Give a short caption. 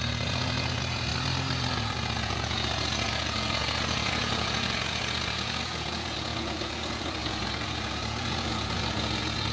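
Swaraj 744 FE tractor's three-cylinder diesel engine running under load while it pulls a rotavator through flooded paddy mud.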